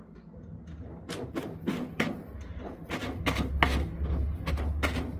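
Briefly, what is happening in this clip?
A kitten's paws scratching and raking granular cat litter to bury its droppings.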